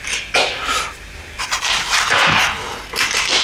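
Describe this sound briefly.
A Skoda Felicia gearbox being lifted and worked by hand onto the engine and clutch: an irregular run of heavy thunks, metal clanks and scrapes as the casing is shifted into place.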